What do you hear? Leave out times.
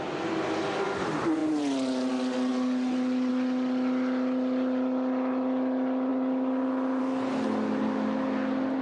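Aston Martin V12 Zagato V12 engines running on a race circuit.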